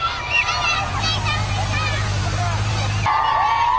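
Police motorcycle engine running close by with a steady low hum under a crowd of children cheering and shouting. The engine hum starts about a second in and cuts off abruptly near the end.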